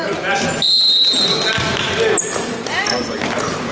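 Basketball thudding on a hardwood gym floor amid spectators' voices echoing in the hall. Near the start a loud, steady, high squeal lasts about a second, and shorter high squeals follow later.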